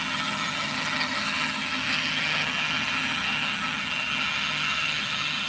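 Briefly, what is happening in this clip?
Claas Jaguar 970 forage harvester's MAN V8 engine running steadily at full working load while it cuts and chops standing maize, a heavy continuous drone.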